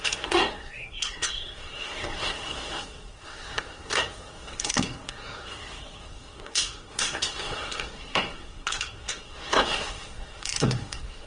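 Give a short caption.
Norbar torque wrench being worked on engine bolts: irregular sharp ratchet clicks and metal clinks of the socket and tool, with a few louder knocks scattered through.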